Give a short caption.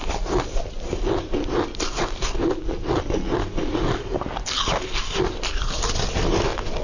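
Blue ice being bitten and chewed close to the microphone, a dense, rapid crunching and crackling.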